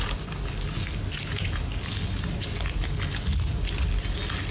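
Light blue slime being squeezed and stretched by hand, giving faint, irregular small clicks and sticky crackles.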